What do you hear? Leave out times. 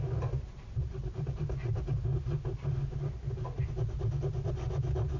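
Black fine-tip liner pen scratching on paper in quick short strokes, close to the microphone, over a low steady rumble.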